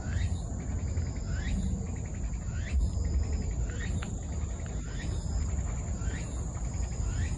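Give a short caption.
Insects calling.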